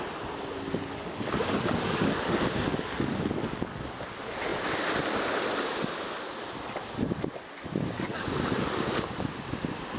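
Small waves washing up and draining back on a sandy shore, swelling and easing every few seconds, with wind buffeting the microphone.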